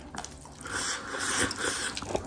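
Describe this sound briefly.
Close-up eating sounds of rice and chicken curry eaten by hand: chewing and wet mouth clicks, with the soft squish of rice being mixed by fingers on the plate.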